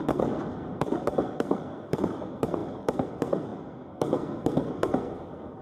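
Aerial fireworks bursting in a quick, irregular string of sharp bangs, about three a second, pausing for about a second near the end before two more.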